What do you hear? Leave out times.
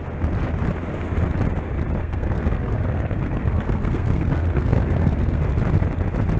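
Motorcycle engine running low in slow city traffic.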